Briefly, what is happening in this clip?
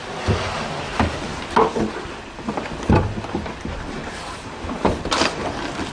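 Scattered wooden knocks and clunks in a small room, about a dozen single strikes at uneven intervals over a faint background hiss.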